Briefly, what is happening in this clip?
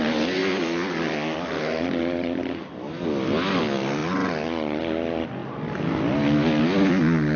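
Motocross race bikes coming past one after another, each engine revving up and down repeatedly as the riders work the throttle and shift through the corner, with the loudest passes swelling in and fading out several times.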